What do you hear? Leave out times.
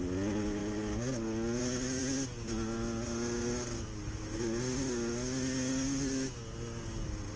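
Dirt bike engine idling.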